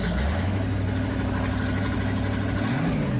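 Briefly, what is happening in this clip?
Rebuilt PCM 350 marine V8 running on fresh fuel through new lines and cleaned carburetors, running the way it should.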